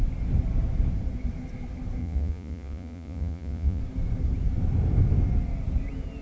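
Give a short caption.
Wind buffeting the microphone of a camera riding along on a moving bicycle: a steady, fluttering low rumble.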